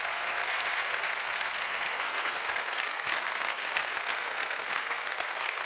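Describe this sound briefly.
Audience applauding.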